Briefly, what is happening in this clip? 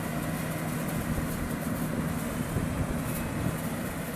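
Yanmar YH850 rice combine harvester running, its engine and machinery making a loud, steady mechanical drone with a few short clacks.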